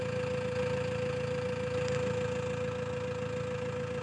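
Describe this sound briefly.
Mahindra Arjun tractor's diesel engine pulling a loaded sugarcane trailer.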